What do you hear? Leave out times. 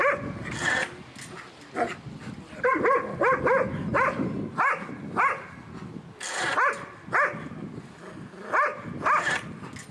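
East Siberian Laika barking at a caged animal: rapid runs of short, sharp barks broken by brief pauses, with a few longer noisy bursts mixed in.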